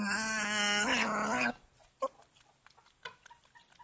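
A caged musang gives one drawn-out call with a steady pitch, lasting under two seconds, while being touched at its food bowl, followed by faint clicks.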